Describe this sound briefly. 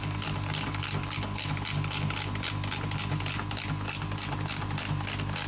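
Ratchet socket wrench clicking in runs of quick clicks as the carburettor mounting nuts are tightened, a little at a time on each side.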